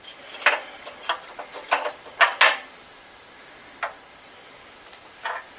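Light, irregular clicks and scrapes of hand-cleaning at the metal arm of a Shopsmith scroll saw, as dirt and sawdust are wiped out of a pin slot with a rag. The loudest is a close pair of clicks about two and a half seconds in, and they thin out after that.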